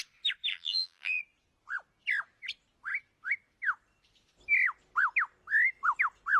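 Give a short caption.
Lyrebird singing a medley of mimicked calls.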